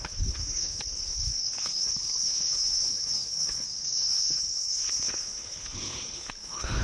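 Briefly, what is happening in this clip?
Steady, high-pitched insect chorus: a continuous drone of crickets or similar insects.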